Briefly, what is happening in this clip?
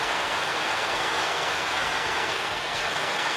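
Kubota L3301 tractor's three-cylinder diesel engine idling, a steady unbroken running noise.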